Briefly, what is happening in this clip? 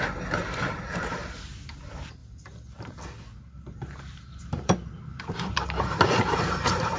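Hand-cranked metal meat grinder being turned.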